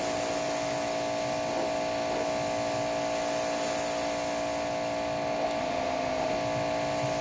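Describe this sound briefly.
Pressure washer running steadily, its motor and pump giving a constant hum under the hiss of the water jet spraying onto a car. It gets briefly louder.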